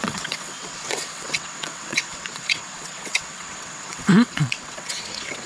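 Eating sounds: scattered small clicks and chewing noises, with one short loud vocal sound about four and a half seconds in.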